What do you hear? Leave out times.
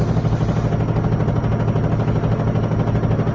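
Felt production machinery running with a steady low hum.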